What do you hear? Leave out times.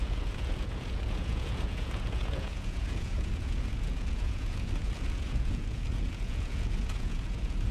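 Steady rain pattering on a truck's windshield and roof, heard from inside the cab, over the deep low rumble of the truck rolling along a dirt road.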